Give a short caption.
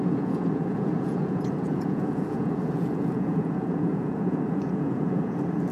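Steady cabin noise of a jet airliner in cruise flight.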